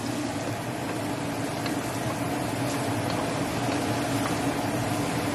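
Diced celery and onions sizzling as they sauté in oil in a pot, a steady hiss with fine crackles, over a steady low hum.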